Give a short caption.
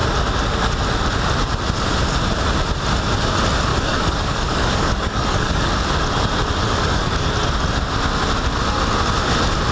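Loud, steady rush of wind on the microphone with the road and engine noise of a vehicle travelling at speed underneath.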